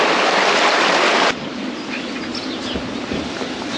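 A shallow river running over stones, a steady rush of water that cuts off abruptly about one and a half seconds in. After it comes quieter open-air background with a few bird chirps.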